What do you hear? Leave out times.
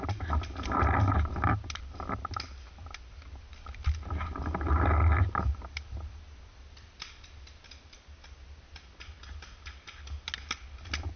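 Dry branches and brambles scraping and crackling against a GoPro camera as it is pushed through dense undergrowth, in three loud surges of rustling. A quick run of sharp cracks comes during the last surge.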